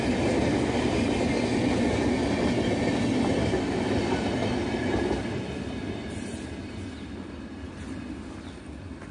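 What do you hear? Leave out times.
WAP-7 electric locomotive hauling LHB coaches approaches and passes at speed, sounding its horn in one long continuous note that dips in pitch as it ends.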